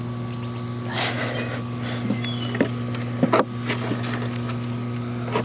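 Wooden pallet boards knocking and scraping as they are laid onto a wooden frame, with a few sharp knocks, two in quick succession. A steady low hum from the pond's electric pump runs underneath.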